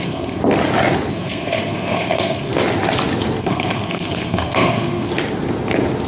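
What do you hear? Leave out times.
Bare hands squeezing and turning raw chicken pieces coated in wet spice paste in a plastic bowl: irregular squelches and soft slaps.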